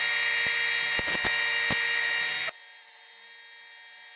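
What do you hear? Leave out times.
Industrial lockstitch sewing machine running steadily with a high whine while stitching tulle.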